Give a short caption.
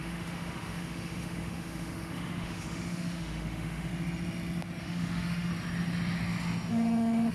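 Sonalika 90 tractor's diesel engine running steadily under load as it pulls a round baler through the straw.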